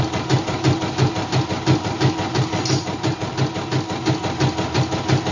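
CNY portable computerized embroidery machine stitching a design, its needle mechanism running at a fast, even stitch rhythm. It runs smoothly, without skipped stitches, after a new bobbin case and readjustment.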